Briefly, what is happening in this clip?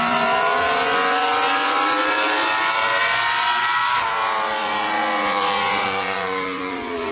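Yamaha R1's crossplane inline-four revving hard on a chassis dyno.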